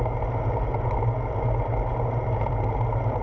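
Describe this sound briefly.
Steady wind buffeting and road rumble picked up by a GoPro mounted on a bicycle's handlebars while riding.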